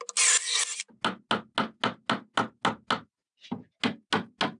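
Cordless drill briefly reaming out a tight hole in the plywood frame, two short bursts in the first second. Then a steady run of sharp hammer taps, about four a second with a brief pause near the middle, as the steel linear rod is driven into the tight hole.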